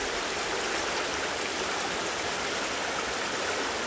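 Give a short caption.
Shallow river flowing over and around rounded boulders in a riffle: a steady, even rush of water.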